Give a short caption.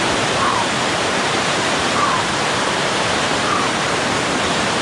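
Fast whitewater river rushing over rocks, a steady even roar of water.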